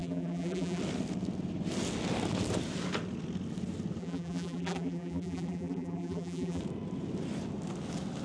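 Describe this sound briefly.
A barge's engine running steadily with a low hum.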